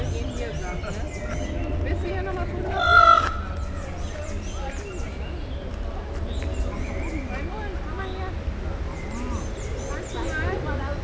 Pfaueninselchaussee, Berlin, Germany - caged and free voices
cocks and peacocks, spoken words, steps, wind in tree crowns